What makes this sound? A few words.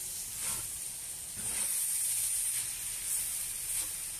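frying food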